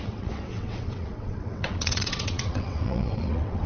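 Ratchet head of a torque wrench clicking as its handle is swung back on a nut: a quick run of about a dozen clicks about halfway through, otherwise faint background.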